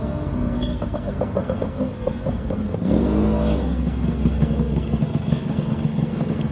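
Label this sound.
motorcycle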